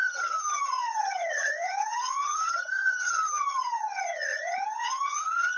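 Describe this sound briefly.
Emergency vehicle siren wailing.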